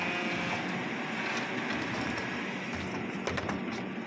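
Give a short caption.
Garbage compactor truck running, its engine and hydraulic compactor making a steady hum with a held tone.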